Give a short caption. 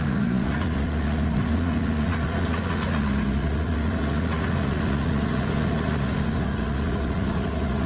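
Caterpillar D6R XL bulldozer's diesel engine running loud and steady under load as it pushes rocky soil.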